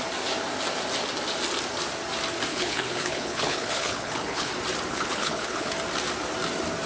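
Shark Apex upright vacuum running steadily with a faint motor whine, sucking grit and debris off a concrete floor with a constant crackle of particles.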